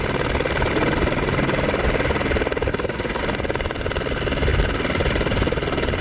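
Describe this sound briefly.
Light helicopter hovering close by and settling onto its skids: a steady, loud rapid beat of the main rotor blades with a high whine from the engine over it.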